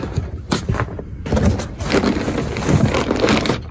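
Packing material crinkling and rustling as a hand rummages in a cardboard parts box, running for about two and a half seconds after a single sharp click.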